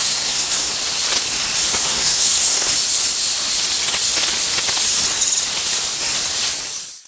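Cordless angle grinder with a rubberized polishing disc polishing the hardened steel face of a hammerhead: a steady, high rushing noise that dies away and stops about six and a half seconds in.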